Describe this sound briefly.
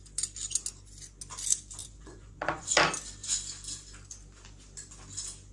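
Tableware being set out.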